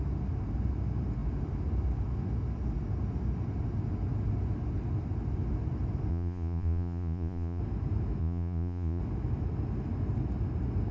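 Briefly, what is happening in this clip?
Loud, steady drone of a jet airliner's engines and rushing air, heard from a window seat inside the cabin, deep and unchanging.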